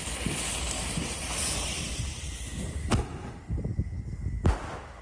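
Lit fuses of a row of consumer firework tubes hissing and sputtering, the hiss fading away, then sharp firework bangs as the tubes fire: one about three seconds in and two more near the end.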